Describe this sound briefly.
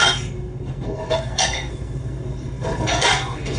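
Dishes and cutlery clinking as they are handled and set down at a kitchen counter.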